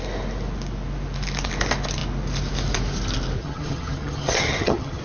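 Paper backing being peeled off double-sided tape and handled: faint tearing and crinkling with a few small clicks.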